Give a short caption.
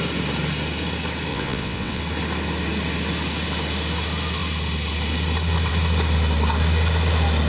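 Motor grader's diesel engine running steadily under load as it works gravel, with a deep low hum.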